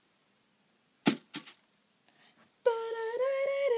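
Two short sharp clicks, then a boy humming a long held note that wavers and steps slightly higher in pitch.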